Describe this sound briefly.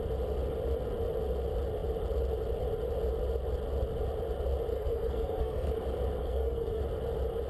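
Steady wind rush and road-tyre noise on a bicycle-mounted camera riding at speed, with a constant drone underneath.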